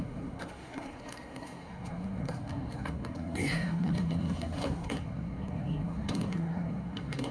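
Plastic ZIG Clean Color markers clicking and rattling against each other as they are sorted and taken out of their box, with one sharper knock about three and a half seconds in.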